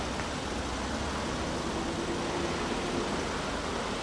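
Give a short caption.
Outdoor road traffic: a steady hiss of vehicles and running engines.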